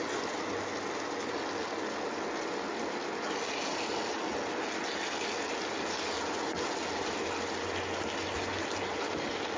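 Eggplant curry simmering in a pan with a steady bubbling hiss, as a wooden spoon stirs curry powder and coconut through the vegetables. A sharp knock about six and a half seconds in, with a few lighter clicks after it.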